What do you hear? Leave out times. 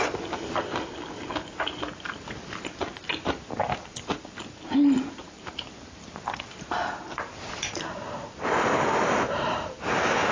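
Close-miked eating.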